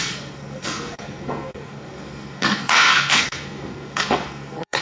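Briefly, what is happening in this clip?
A softball bat striking a softball with sharp cracks, each ringing briefly.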